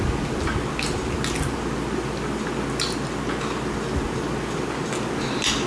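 A person chewing a mouthful of lemon blueberry muffin: a few soft, wet mouth clicks scattered irregularly over a steady low hum.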